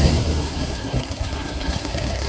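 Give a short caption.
An engine idling steadily nearby.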